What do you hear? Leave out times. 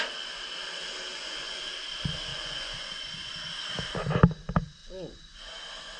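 Steady hiss of gas flowing inside a hyperbaric diving chamber.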